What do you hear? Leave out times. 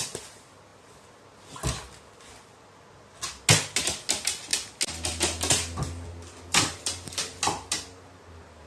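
A crow bathing in a plastic basin of water.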